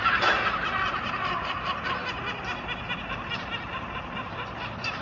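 Several gulls calling over one another in rapid, repeated laughing calls, loudest near the start.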